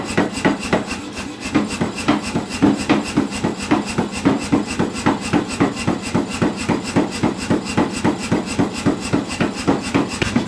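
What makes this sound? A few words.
power hammer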